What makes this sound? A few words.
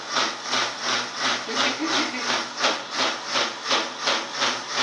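mixer grinder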